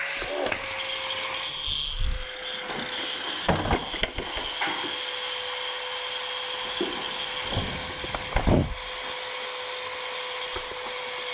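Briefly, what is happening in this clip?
Spilled gasoline burning on a concrete garage floor, with a steady motor hum and several sharp knocks and clatters.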